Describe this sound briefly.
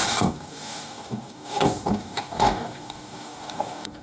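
Metal baking tray scraping as it is slid onto the oven rack.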